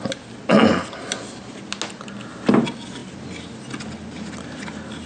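Metal parts of a Type 81 rifle's trigger group being handled: a few faint clicks as the locking plate is pressed down over the hammer pin. There are two short louder sounds, one about a second in and one near the middle.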